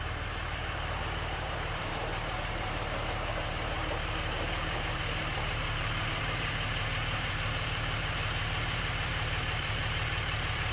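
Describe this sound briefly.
Cummins diesel engine of a 2005 Dodge Ram 2500 pickup running steadily at low speed as the truck drives in and parks.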